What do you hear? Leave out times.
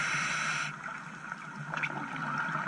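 Underwater scuba breathing through a demand regulator.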